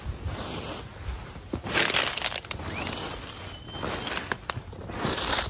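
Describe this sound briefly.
Footsteps pushing through dense tall grass and weeds.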